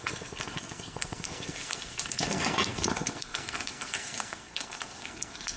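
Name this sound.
bubbling sauce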